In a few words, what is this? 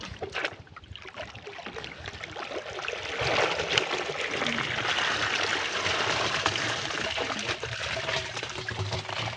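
water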